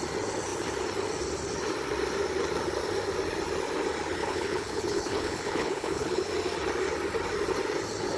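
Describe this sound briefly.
Gas blowtorch flame running with a steady, loud rushing hiss as it singes the skin of pork trotters.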